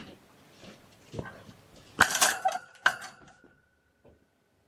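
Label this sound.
knocks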